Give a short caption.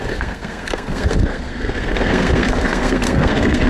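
Electric mountain bike riding fast down a dirt trail covered in leaves: tyres rolling over dirt and leaves, with constant rattling and frequent sharp knocks as it hits bumps, and wind on the microphone.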